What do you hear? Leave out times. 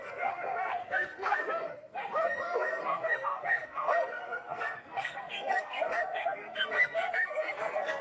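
Several dogs barking and yipping at once, a dense chorus of overlapping barks and yelps.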